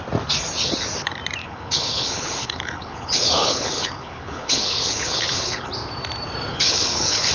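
Rust-Oleum aerosol spray paint can hissing in five short bursts of about a second each, with short pauses between them, as a coat of charcoal gray is sprayed on.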